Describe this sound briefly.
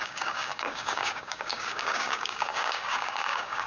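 Sheet of kami origami paper rustling and crinkling under the fingers as a curved fold is pressed in, with many small sharp crackles.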